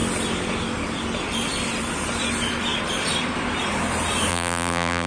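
Steady road traffic noise with birds chirping now and then over it, the chirps mostly in the middle.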